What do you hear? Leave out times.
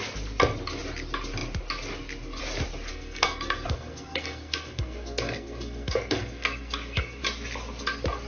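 Wooden spatula stirring chunks of beef in an aluminium pressure cooker, with many irregular knocks and scrapes against the pot's walls, and the meat sizzling as it sears.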